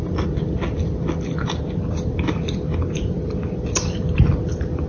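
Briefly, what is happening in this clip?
A person chewing a mouthful of sea grapes (lato): a run of small clicks as they are bitten.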